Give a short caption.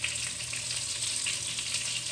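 Breadcrumb-coated chicken meatballs shallow-frying in oil in a wok, a steady sizzle with fine crackling.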